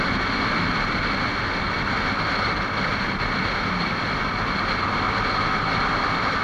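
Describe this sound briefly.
Yamaha R15 motorcycle's 155 cc single-cylinder engine running steadily at road speed, heard from the rider's seat mixed with rushing wind.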